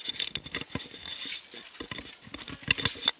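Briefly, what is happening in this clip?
Footsteps in flip-flops slapping on a concrete driveway.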